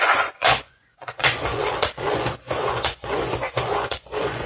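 Paper trimmer's slider run back and forth along its rail over white card to score the fold line, a series of scraping strokes with sharp clicks, about two a second after a first short pass.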